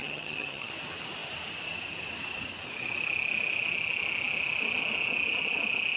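Muddy floodwater rushing through brush after heavy rain, under a steady high-pitched chorus of calling animals that grows louder about two and a half seconds in.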